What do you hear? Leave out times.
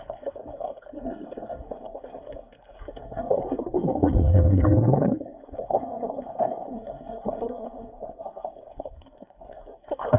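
Muffled underwater noise picked up by an action camera in a waterproof housing.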